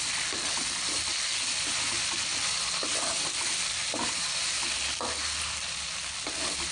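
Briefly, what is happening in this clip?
Chilli spice paste with leaves and lemongrass sizzling as it is sautéed in a metal wok, stirred with a spatula that clicks and scrapes against the pan now and then.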